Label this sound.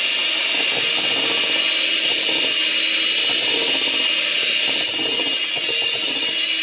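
hand mixer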